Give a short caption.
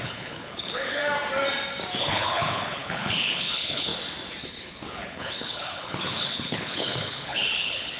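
Gymnasium ambience at a basketball game: overlapping voices of players and coaches talking and calling out in a reverberant hall, with a basketball bouncing on the hardwood floor at times.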